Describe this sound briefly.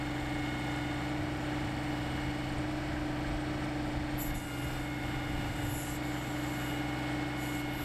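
John Deere 2025R compact tractor's three-cylinder diesel engine running steadily while its 270A backhoe digs, with scattered short knocks from the bucket working the soil.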